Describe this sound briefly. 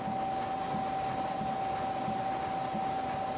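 Tymi Ustar-102 UV spot coating machine running: a steady whine over a rushing mechanical noise.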